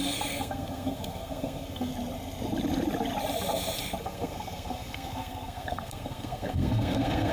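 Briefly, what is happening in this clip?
Scuba diver breathing through a regulator underwater: a hiss on each inhale.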